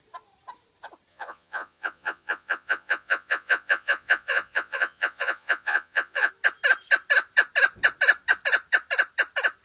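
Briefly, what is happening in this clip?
Chukar partridge (lal keklik) calling.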